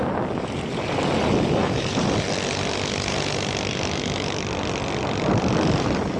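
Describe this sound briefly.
Engine of a moving vehicle running steadily, with wind buffeting the microphone.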